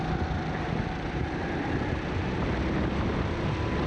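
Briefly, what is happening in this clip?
Go-kart engine running hard under the driver, its pitch falling as the kart slows for corners and climbing again as it accelerates, several times over.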